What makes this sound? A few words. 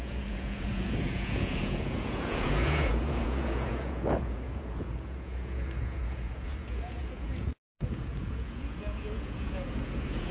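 traffic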